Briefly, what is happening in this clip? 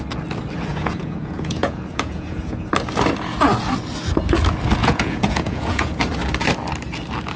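A folding knife slitting open a stiff plastic blister pack: crinkling and crackling of the plastic with irregular sharp clicks.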